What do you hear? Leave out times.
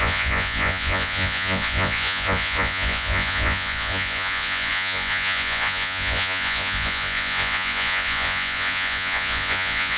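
Boiled beef tripe sizzling as it fries in oil and tomato paste in a pan.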